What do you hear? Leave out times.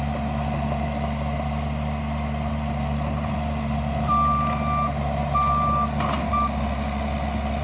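Bobcat T750 compact track loader's diesel engine running steadily while the machine works.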